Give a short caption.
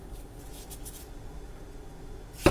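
Cleaver cutting small skin-on potatoes on a wooden cutting board.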